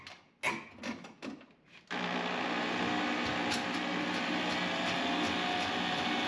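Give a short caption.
A few short scraping and knocking sounds.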